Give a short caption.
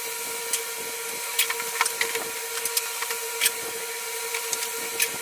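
Plastic parts of a toy slide being handled and fitted together: irregular light clicks and knocks, over a steady electrical hum.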